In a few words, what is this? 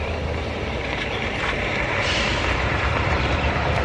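motor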